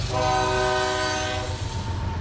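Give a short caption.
Diesel freight locomotives rumbling past.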